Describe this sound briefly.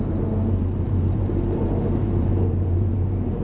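Onboard a Class 175 diesel multiple unit running at speed: a steady low engine hum with wheel-on-rail rumble underneath.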